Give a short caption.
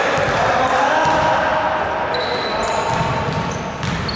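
Basketball bouncing on a wooden court, with players' voices calling out and echoing in a large sports hall.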